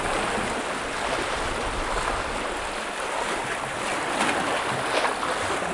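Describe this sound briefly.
Sea waves washing and foaming over rocks at the water's edge.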